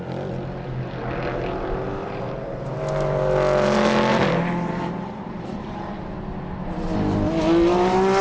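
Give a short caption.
LMP3 prototype and GT3 racing cars passing one after another at speed.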